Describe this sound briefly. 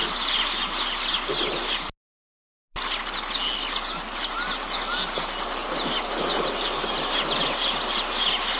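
Bush ambience of many birds calling, with short chirps and calls overlapping continuously.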